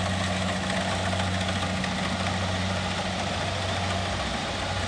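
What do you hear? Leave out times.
Kubota rice combine harvester running steadily, its engine giving a constant low hum.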